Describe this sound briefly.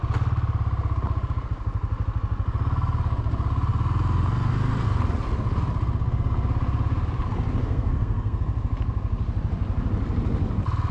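Small-displacement motorcycle engine running steadily, with no clear revving.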